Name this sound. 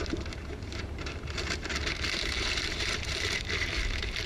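wrapping paper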